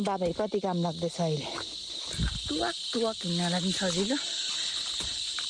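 Steady high-pitched insect chorus with no break, under a woman talking.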